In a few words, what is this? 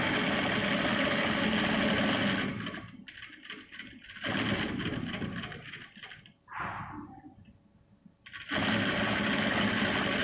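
sewing machine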